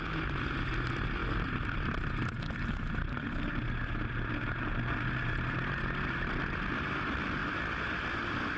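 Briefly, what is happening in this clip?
WISSOTA dirt modified race car's V8 engine running at racing speed, heard onboard.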